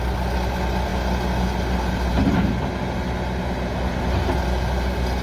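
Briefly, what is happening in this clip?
Diesel engine of a Bobcat S530 skid steer loader (48 hp) running steadily as the machine works its loader arms and drives, with a few short clunks scattered through.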